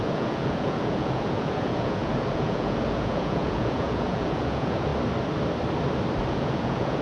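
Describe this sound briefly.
Steady rush of river water running over stones in a shallow riffle close to the microphone.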